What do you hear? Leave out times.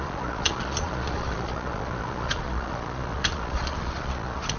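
Hand-picking tomatoes.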